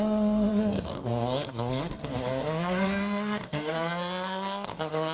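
Racing car engine at high revs, held steady and then shifting up through the gears several times, its pitch dropping sharply at each shift and climbing again.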